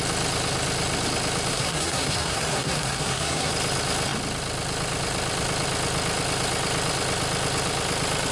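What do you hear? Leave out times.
John Deere 5320 tractor's diesel engine running steadily under load, with the hiss of its front rotary sweeper broom scrubbing a gravel road.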